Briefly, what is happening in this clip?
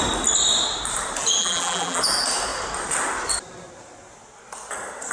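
Table tennis ball clicking rapidly off bats and table in a doubles rally.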